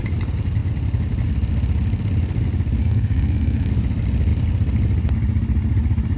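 Quad bike (ATV) engines running at a steady low speed, a low engine sound that holds nearly the same pitch throughout.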